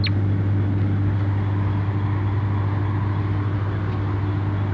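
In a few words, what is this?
squirrel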